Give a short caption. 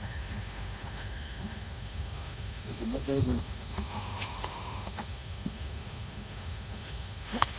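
Insects droning steadily in a high continuous buzz.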